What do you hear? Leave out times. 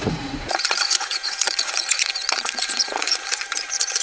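Small clicks, scratches and short squeaks of hands and pliers working on a circuit board and its component leads, irregular throughout. A faint steady tone sits underneath.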